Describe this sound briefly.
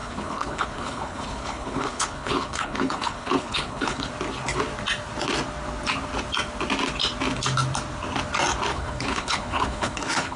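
Close-miked chewing of crispy deep-fried chicharon bulaklak (pork intestine), many sharp crunches in a row.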